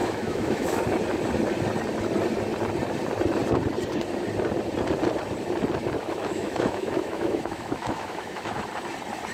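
Passenger train running on the line, heard from aboard a coach: a steady rumble of wheels on rails with irregular clicks and clacks, one sharper clack near the end.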